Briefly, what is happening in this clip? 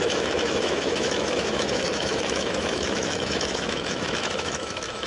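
Rolling noise of a radio-controlled T-28 model plane running along an asphalt runway with its motor throttled back, heard from a camera mounted on the plane. It is an even noise with no engine note, fading gradually as the plane slows.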